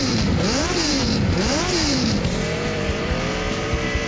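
Sport motorcycle engine being revved: the pitch climbs and falls back three times in quick succession, then the engine is held at a steady higher speed for the last couple of seconds.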